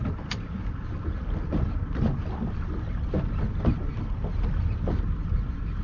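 Ambience aboard a small fishing boat on the water: a steady low rumble with light, irregular slaps and knocks scattered through it.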